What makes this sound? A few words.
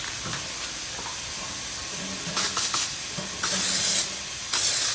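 spray can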